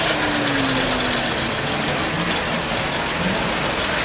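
Classic 1955 Chevrolet sedan's engine running at low speed as the car rolls slowly past, over a steady background of other idling cars; its engine note falls in pitch during the first second or so.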